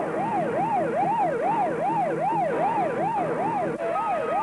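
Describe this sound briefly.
Police car siren wailing in a fast yelp.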